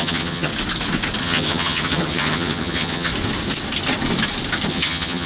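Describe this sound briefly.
Heavy rain beating on the roof and windows of a car, heard from inside the cabin, with many sharp single drop hits over a steady hiss.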